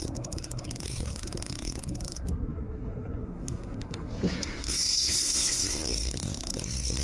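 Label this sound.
fishing reel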